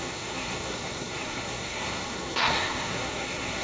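A gymnast's feet landing on a balance beam: two sharp thuds a little over a second apart, the first about two and a half seconds in, over a faint steady hiss.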